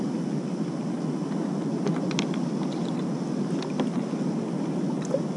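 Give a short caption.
Sea water washing around a kayak on the open sea: a steady low rush with scattered small ticks.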